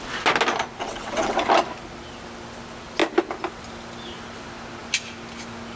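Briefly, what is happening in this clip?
Cold knife (pull knife) working through a windshield's urethane bead.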